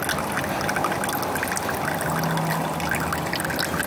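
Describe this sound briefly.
A thin stream of water from a small fountain spout trickling and splashing steadily into a pond, with a light patter of drops.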